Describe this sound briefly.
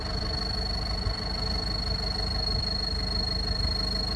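Kubota M8808 tractor's diesel engine starts.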